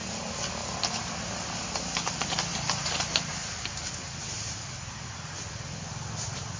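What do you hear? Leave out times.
Dry leaves and twigs crackling.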